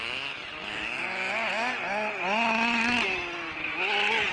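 Motors of radio-controlled off-road buggies running at high revs on a dirt track. The pitch rises and falls repeatedly as they accelerate and slow down, with more than one motor heard at once.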